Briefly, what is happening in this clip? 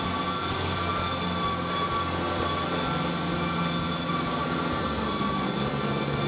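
Large industrial band saw cutting through thick steel stock under flood coolant: a steady mechanical drone with a low hum and several steady high tones over it.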